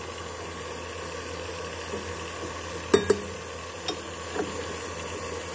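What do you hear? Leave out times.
KitchenAid stand mixer's electric motor running with a steady hum, with a few short, sharp knocks.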